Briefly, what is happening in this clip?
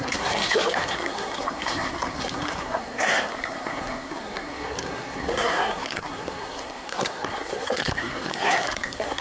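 Seawater sloshing and splashing at the surface around a camera in a waterproof housing, heard as a continuous rushing wash.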